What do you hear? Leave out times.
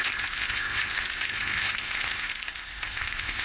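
Rain and spray from the wet track spattering on an onboard kart camera, a dense steady crackle, over a constant low rumble of wind and engine; the kart's faint engine note rises a few times as it accelerates out of corners.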